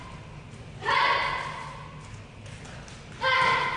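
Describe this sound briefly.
A boy's taekwondo kiai shouts: five short, sharp yells, each starting suddenly and trailing off, punctuating a combination of kicks and punches.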